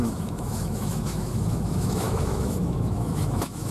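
Steady low drone of engine and road noise inside the cabin of a moving car, with a short click near the end.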